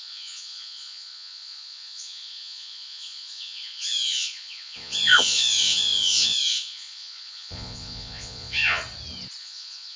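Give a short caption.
Lion cubs mewing: short squeaky calls that fall in pitch, scattered through, over a steady high-pitched insect drone.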